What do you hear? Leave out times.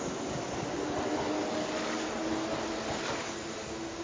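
Kintetsu limited express of 22000 series ACE and 12200 series Snack Car cars pulling away from the platform, with running noise and a low motor hum that rises slightly in pitch as it accelerates.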